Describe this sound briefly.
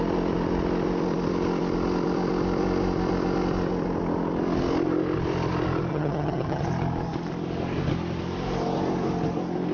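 Dirt-bike engine running steadily.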